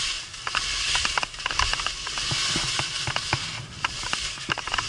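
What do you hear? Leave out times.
Skis scraping and carving over firm, wind-packed snow.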